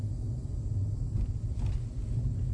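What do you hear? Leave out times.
Car driving, with steady low road and engine rumble heard from inside the cabin.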